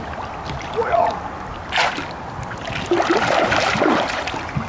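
Carp feeding at the surface in the shallow margin: a sharp splash about two seconds in, then a burst of splashing and slurping from their mouths at the surface a second later.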